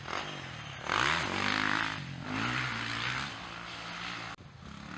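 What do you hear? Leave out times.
Motocross bikes racing on a dirt track, engines revving up and down through jumps and corners.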